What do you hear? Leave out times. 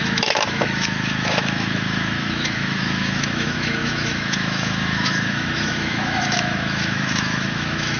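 A handful of short, sharp knocks and snaps of a knife cutting the stems off raw Nendran bananas, over a steady background hum.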